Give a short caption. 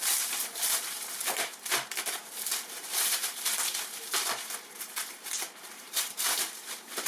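A plastic mailer bag and the bubble wrap inside it being cut and pulled open by hand, the plastic crinkling and crackling irregularly.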